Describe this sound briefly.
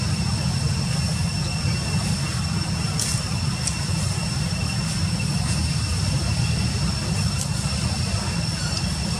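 Steady outdoor background.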